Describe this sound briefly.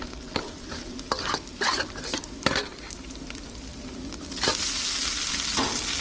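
Food sizzling in a hot wok while a utensil stirs it, with repeated sharp clacks and scrapes against the pan.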